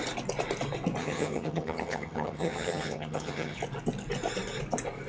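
A jug of apple juice and honey sloshing as it is shaken hard, with rapid irregular clicks and knocks from the container: the must being mixed to dissolve the honey and aerate it.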